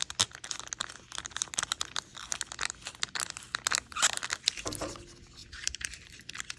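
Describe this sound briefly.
Clear packaging tape crinkling and crackling under fingertips as wet paper is rubbed off its sticky side, in dense irregular crackles.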